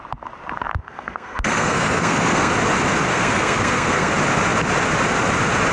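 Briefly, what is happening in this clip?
Waterfall rushing, a steady even noise.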